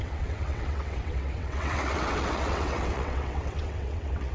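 Small waves washing onto a pebble beach, one wash swelling about two seconds in and fading, another starting near the end.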